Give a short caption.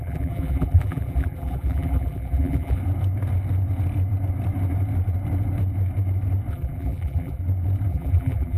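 Loud, steady low drone of riding noise on a bicycle-mounted action camera: wind and tyre-on-pavement vibration carried through a seat-post-mounted GoPro Hero 2.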